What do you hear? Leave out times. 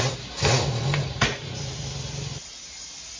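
Compressed air hissing steadily through a clip-on air chuck into a freshly mounted tire on a beadlock wheel, the flow dipping briefly now and then.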